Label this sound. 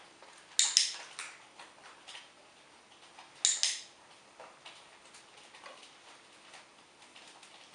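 clicker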